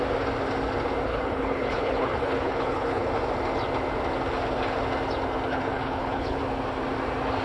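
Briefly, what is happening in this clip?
Claas Lexion 620 combine harvester running under load as it cuts and threshes grain.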